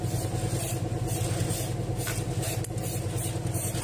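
An engine running steadily at idle, with a few faint clicks along the way.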